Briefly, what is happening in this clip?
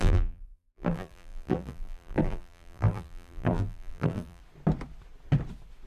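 Footsteps tapping.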